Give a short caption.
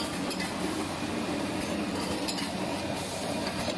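FLV30-2 automatic can seaming machine running: a steady motor hum with light clinking of metal cans in the conveyor and star wheels.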